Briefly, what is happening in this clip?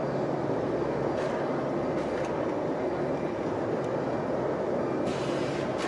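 Pneumatic 2D wire bending and butt welding machine at work: a steady mechanical running noise.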